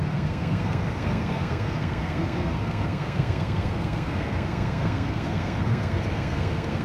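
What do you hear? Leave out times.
Yutong coach driving in heavy rain, heard from inside the cabin: engine drone over a steady hiss of rain and wet-road noise.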